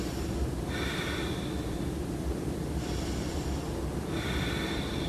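A woman breathing slowly and audibly while holding a deep split stretch, with long airy breaths about half a second in and again near the end and a fainter one between, over a steady low room hum.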